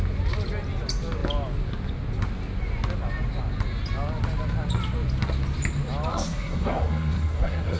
PeiYing Park, Taipei City - in the Park
sitting in the Park, Children's game sound, Playing basketball voice, Traffic Sound, Binaural recordings, Zoom H4n+ Soundman OKM II